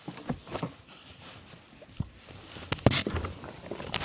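Handling noise close to the microphone: scattered clicks, knocks and rustling, with a sharp knock about three seconds in and denser rustling after it.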